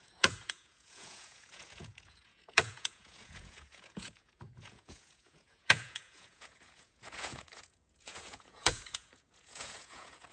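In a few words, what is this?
tarp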